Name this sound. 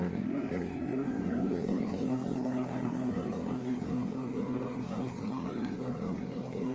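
motorcycle engine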